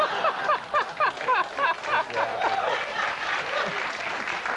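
Studio audience laughing and applauding after a punchline, with one man's repeated laughter standing out over the crowd in the first couple of seconds.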